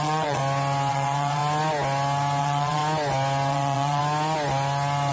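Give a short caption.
Chainsaw running at high revs while ripping lengthwise along a log to cut a plank.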